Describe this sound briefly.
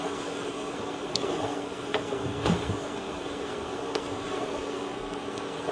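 Spatula knocking and scraping in a skillet as a stir-fry of rice cakes and roasted cauliflower is tossed, with scattered sharp clacks against the pan and a little sizzling over a steady hum.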